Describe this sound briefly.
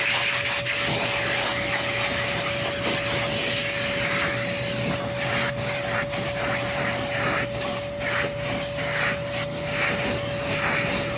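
High-velocity dog blower running with a steady motor whine and a loud rush of air. The rush rises and falls as the hose nozzle is worked through a husky's thick coat to blow out the shedding undercoat.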